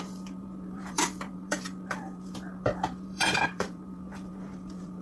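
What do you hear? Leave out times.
Metal icing spatula and plastic cake scraper being handled, a string of sharp clicks and knocks as the tools are tapped and set down.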